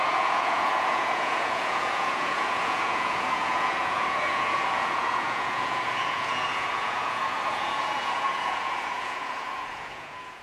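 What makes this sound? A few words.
noise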